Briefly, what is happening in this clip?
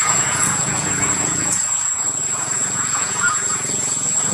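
Insects droning with a steady high note over outdoor ambience.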